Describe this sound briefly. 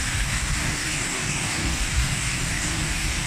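Bigăr waterfall: water pouring off a rounded moss-covered stone as a sheet of many small streams and splashing steadily into the basin below. The splashing is a constant hiss with a low, uneven rumble underneath.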